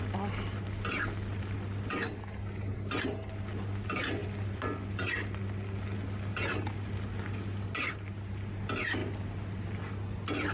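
Metal spatula stirring vegetables in an aluminium wok, scraping against the pan about once a second, over a steady low hum.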